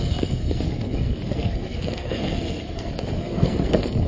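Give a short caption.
Freeride mountain bike descending a forest trail: tyres rolling over dirt and dry leaves with a steady rumbling rush, and sharp knocks and rattles as it hits bumps. Wind noise on the helmet microphone runs through it.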